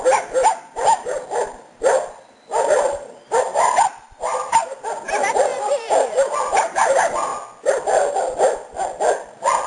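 Young dogs barking at a chicken: short high-pitched barks, several a second, in bursts with short pauses.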